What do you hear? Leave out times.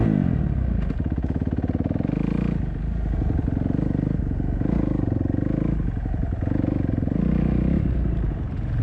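Off-road motorcycle engine being ridden along a dirt trail, its pitch rising and falling over and over as the throttle is opened and closed.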